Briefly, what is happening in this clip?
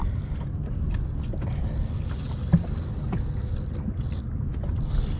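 Low rumble of wind and water around a small fishing boat, with scattered light clicks and knocks from the boat and fishing tackle.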